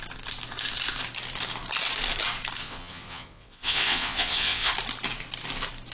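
Plastic wrapper of a 2023 Panini Mosaic football card pack being torn open and crinkled by hand, a dense crackling that swells around the middle and again after a brief break.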